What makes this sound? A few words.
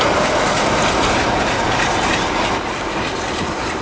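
train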